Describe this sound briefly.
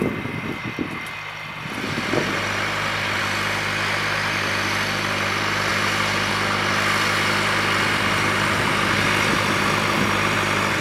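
Fendt 415 Vario TMS tractor engine running steadily under load while pulling a reversible mounted plough through soil.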